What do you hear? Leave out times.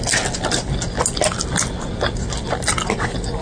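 Close-up chewing of creamy chicken fettuccine alfredo.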